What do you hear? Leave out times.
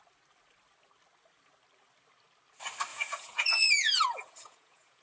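Tapir calling.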